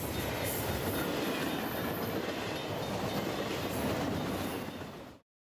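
A freight train rolling past, its cars running steadily on the rails. The sound stops quickly about five seconds in.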